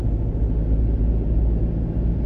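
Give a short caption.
Engine and road noise of a moving vehicle heard from inside its cab.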